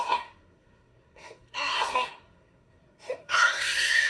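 A woman and a baby crying out in short bursts, then a long loud wail from the woman that rises and falls near the end.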